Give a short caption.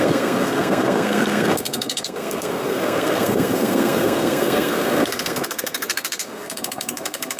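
Hatchet chopping into wooden poles.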